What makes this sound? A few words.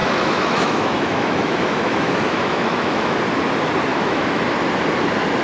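surf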